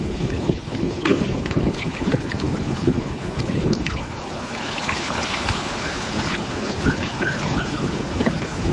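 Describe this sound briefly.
Wind buffeting the microphone in gusts over choppy, lapping water.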